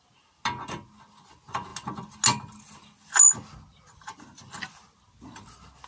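A series of sharp metal clicks and knocks as a Ford Transit's brake disc and hub are worked onto the stub axle and wheel studs by hand. The loudest knock, about three and a half seconds in, has a short high metallic ring.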